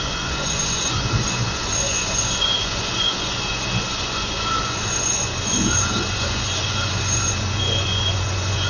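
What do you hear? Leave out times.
High-speed dental handpiece running with a steady high-pitched whine, its bur cutting the margin of a front tooth on a dental manikin. Brief louder pulses come at intervals as the bur works the tooth.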